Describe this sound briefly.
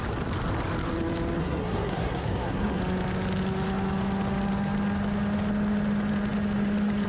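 125cc two-stroke TaG kart engine at racing speed, its revs climbing steadily along the straights.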